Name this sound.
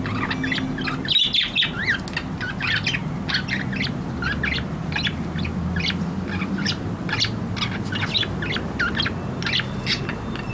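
budgerigar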